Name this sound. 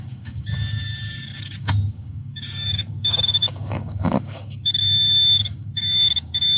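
pinpointer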